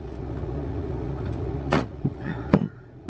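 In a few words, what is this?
hammer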